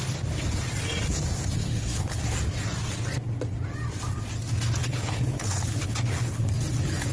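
Hands sloshing and squelching wet charcoal mud and water in a plastic basin. Near the end, a dry sand-cement chunk is dipped into the water and crumbles, with gritty crackling and splashing over a steady low rumble.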